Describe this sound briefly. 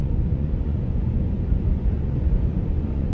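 Airbus A319 cabin noise: a steady, even rumble of engines and airflow that does not rise or fall.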